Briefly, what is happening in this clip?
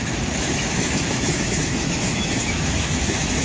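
Freight train of grey bulk powder wagons rolling past at steady speed.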